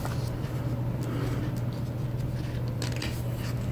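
Sticker sheets being handled and set down on a table: faint taps and paper rustling, with one sharper tick about three seconds in, over a low steady hum.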